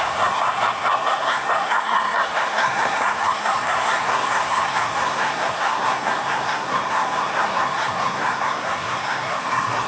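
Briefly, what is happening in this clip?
Model railway trains running past on the layout track: a steady whirr with fast, regular clicking of the wheels over the rail joints.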